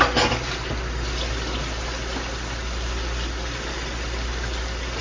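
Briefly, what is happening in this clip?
Steady rush of water running from a tap.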